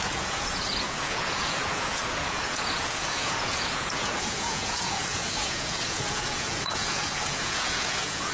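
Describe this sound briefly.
Steady outdoor background noise with scattered faint clicks.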